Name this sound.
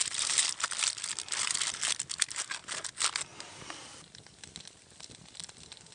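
aluminium foil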